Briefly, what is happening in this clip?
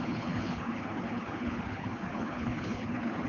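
Steady background hum with a hiss under it. No distinct events stand out.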